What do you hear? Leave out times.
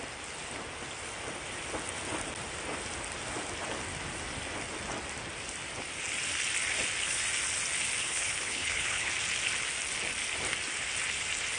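Asparagus, red pepper and carrot frying in oil in a small cast-iron skillet over a twig stove.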